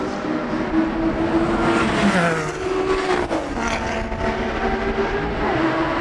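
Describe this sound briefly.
Sports car engines at high revs on a race track. Their pitch climbs and drops sharply through gear changes several times as cars pass, with more than one car heard at once.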